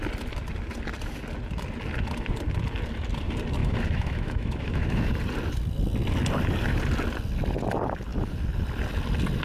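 Mountain bike rolling fast down a dirt trail: wind buffets the camera microphone over the rumble of tyres on dirt, with scattered clicks and rattles from the bike.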